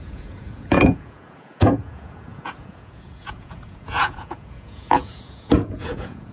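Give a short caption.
Knife cutting and chopping raw turkey on a bamboo cutting board: about ten sharp, irregular knocks of the blade striking the wood, with softer sounds of cutting between them.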